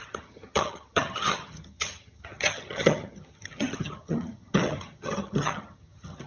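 Irregular soft clicks and knocks from a plastic tube of thermal paste being squeezed and pressed against a CPU's heat spreader, about one or two a second.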